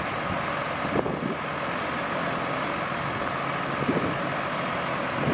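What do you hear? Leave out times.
1999 Ford F-Series mechanics truck's engine running steadily while its National N80 crane moves the boom, with scattered irregular clunks.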